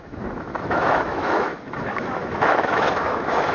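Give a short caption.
Atomic 100 CTi skis carving on packed snow: a scraping hiss that swells and fades with each turn, about four turns. Wind buffets the microphone throughout.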